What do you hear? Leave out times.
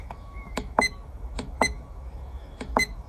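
Myenergi zappi EV charger's keypad beeping as its buttons are pressed to step through the settings menu: about four short, pitched beeps, with fainter key clicks between them.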